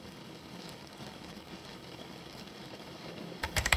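A fast run of computer keyboard typing, a quick string of key clicks starting about three and a half seconds in. Before it there is only a faint steady hiss of rain.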